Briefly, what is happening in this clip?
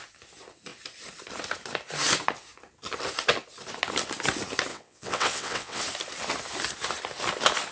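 Plastic zip-top bag crinkling and rustling as it is handled and opened, in irregular bursts.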